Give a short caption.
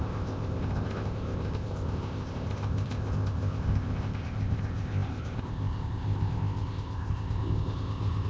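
John Deere tractor's diesel engine running steadily under load while driving a round baler, with the baler's machinery whirring as it picks up straw.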